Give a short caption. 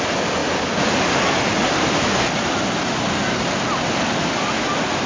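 Ocean surf breaking and washing in, a steady loud rush of white water.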